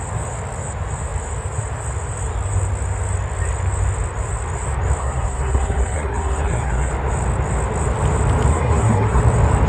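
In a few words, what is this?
insects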